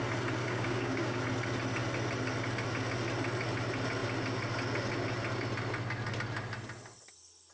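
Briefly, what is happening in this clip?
Logan metal lathe running with a steady hum and a fast, even ticking.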